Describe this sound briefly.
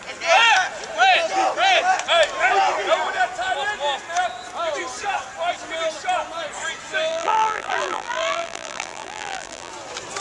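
Shouting from several voices on a football field.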